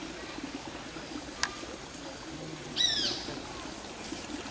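A bird calling once, a short downward-sliding call about three seconds in, over a faint low background murmur, with a single light click shortly before.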